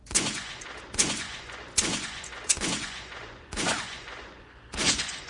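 Six gunshots fired one at a time at uneven gaps of about a second.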